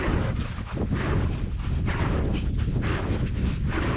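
Wind buffeting the microphone in a steady low rumble, with several short, louder rushing noises over it at uneven intervals.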